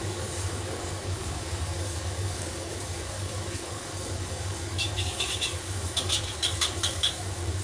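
Steady low hum with a simmering steel wok of sauce on a gas stove. A little past the middle comes a quick run of light metal clicks as a metal spoon taps and stirs in the wok.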